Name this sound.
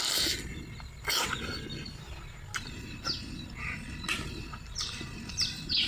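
bird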